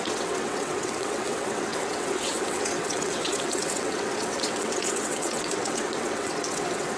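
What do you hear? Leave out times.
Ripe plantain slices frying in melted margarine in a stainless steel pan. A steady sizzle with scattered small crackles as the slices are turned over with a spatula and fork.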